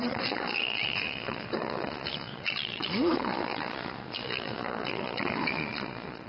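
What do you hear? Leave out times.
Tennis rally on a hard court.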